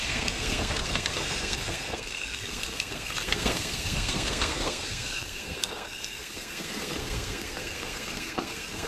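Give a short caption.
Wind buffeting an action camera's microphone while a mountain bike descends a dirt trail, with tyre rumble and frequent clicks and knocks from the bike rattling over bumps.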